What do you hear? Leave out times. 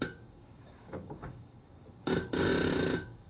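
Diesel injector nozzle firing on a hand-lever pop tester at about 2,000 psi.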